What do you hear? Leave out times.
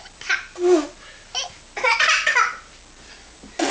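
Toddlers babbling and laughing in short bursts.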